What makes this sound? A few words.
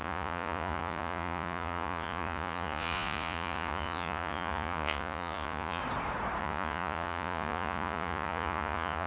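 outdoor ambience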